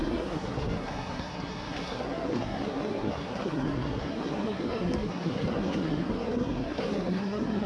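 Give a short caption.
River water sloshing and rushing right at the microphone as the camera sits at the surface of a shallow pool, with scattered small splashes.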